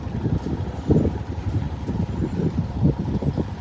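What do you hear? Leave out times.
Motorcycle running on the road: an uneven low rumble with irregular surges.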